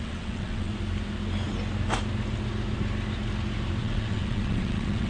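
Diesel locomotives of an approaching CSX freight train, heard from a distance as a steady low engine drone. A brief sharp click comes about two seconds in.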